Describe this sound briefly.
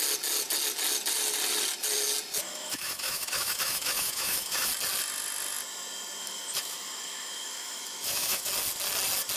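Wood lathe spinning a square hardwood blank while a hand-held turning tool cuts into its corners, a dense, rapid clatter of knocks as it roughs the blank round.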